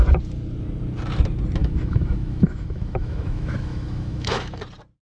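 Handling bumps and rubbing on a GoPro camera's microphone as a child holds it close, over a steady low hum. The sound cuts off about five seconds in.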